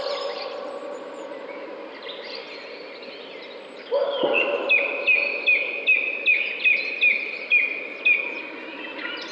Voverynė, Lithuania, evening soundscape
quarantine evening walk in the wood. birds, distant dogs...